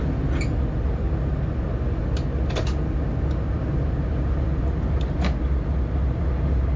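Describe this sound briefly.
Diesel freight locomotive engine running under load as the train pulls slowly, heard from the top of the locomotive's hood as a steady low drone.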